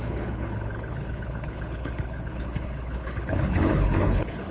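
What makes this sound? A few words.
engine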